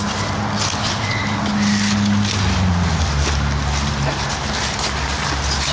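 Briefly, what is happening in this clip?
A small plastic trowel digging and scraping in worm compost in a plastic tote.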